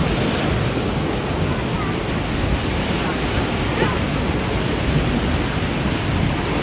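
Steady beach ambience: the wash of sea surf, with wind across the microphone.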